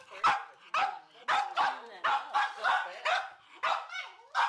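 Cavalier King Charles Spaniel barking in a rapid, unbroken series of short barks, about three a second.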